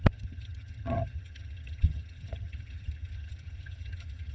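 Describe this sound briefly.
Underwater ambience near a rocky seabed: a steady fine crackling with many scattered sharper clicks.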